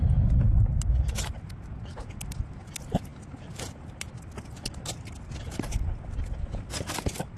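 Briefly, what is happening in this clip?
Irregular sharp clicks and ticks, about fifteen of them scattered through the stretch, over a low rumble.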